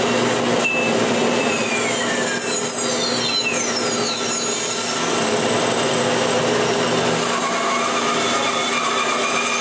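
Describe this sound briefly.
Band saw cutting metal.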